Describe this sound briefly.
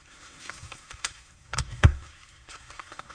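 Thin plastic piping bag crinkling and crackling as it is cut open and squeezed, emptying foam beads into a glass bowl, with a few low knocks.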